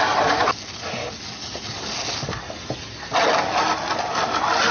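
Water spraying from a garden hose nozzle into a plastic barrel with a steady hiss, stopping about half a second in. A second burst of the same splashing hiss comes near the end and cuts off suddenly.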